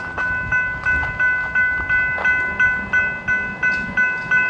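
Railroad grade crossing warning bell ringing steadily, about three strikes a second, each strike ringing out and fading before the next.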